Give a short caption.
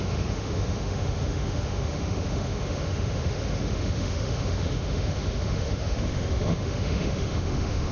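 Car cabin noise while driving on snow-covered roads: a steady low rumble of the engine and tyres, heard from inside the car.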